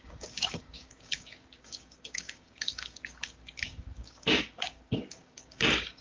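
A plastic spatula stirring chunks of carrot and potato in broth in a metal pot: irregular wet squishes and splashes with light knocks, three louder strokes in the second half. A faint steady hum runs underneath.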